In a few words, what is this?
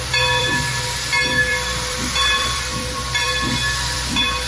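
steam locomotive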